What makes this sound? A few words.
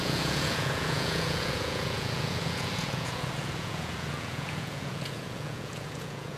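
engine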